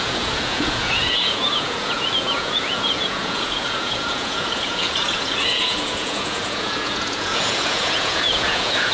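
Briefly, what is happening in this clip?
Outdoor ambience of small birds chirping in short bursts over a steady background hiss.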